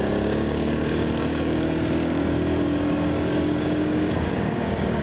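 Single-cylinder engine of a 150cc Chinese scooter pulling away out of a turn: its pitch rises over the first second, then holds steady at cruising speed, easing off near the end. Wind rushes over the helmet mic.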